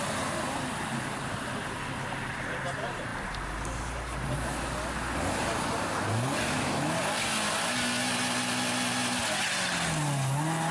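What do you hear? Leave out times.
Two cars accelerating hard side by side.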